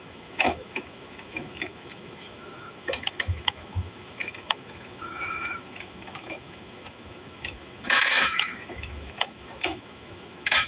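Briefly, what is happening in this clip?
Scattered small clicks and taps as a screwdriver works on a small plastic model locomotive chassis and tiny parts and screws are handled and set down on a tabletop.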